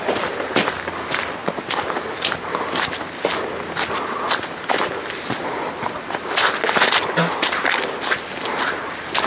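Footsteps of a person walking on a wet, muddy dirt trail: irregular scuffs and light clicks, the sharpest about half a second in.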